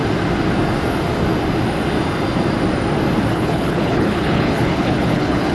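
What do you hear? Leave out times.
Jet engines of a Boeing 747 airliner running steadily: a loud, even rush with a faint steady whine underneath.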